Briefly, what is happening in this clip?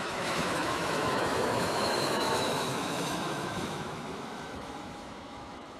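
Airbus A320-family twin-jet airliner on final approach.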